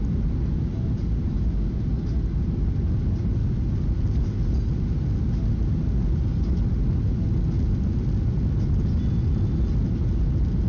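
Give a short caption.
Boeing 737-800 cabin noise on final approach, heard from inside at a window seat: a steady, loud, low rumble and rush from its CFM56-7B engines and from air flowing over the wing with the flaps extended.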